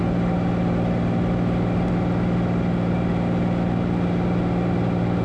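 Cessna 182's piston engine and propeller running steadily at climb power. The drone is one strong low hum with evenly spaced overtones above it, unchanging throughout.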